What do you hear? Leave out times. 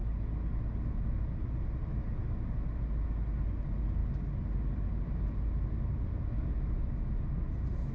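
Steady low rumble of a car driving along a road: tyre and road noise with engine hum.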